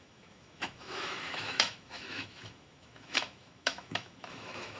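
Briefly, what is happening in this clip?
Plastic housing of a small bathroom extractor fan being handled and turned over by hand: a handful of light plastic clicks and knocks with brief rustling in between.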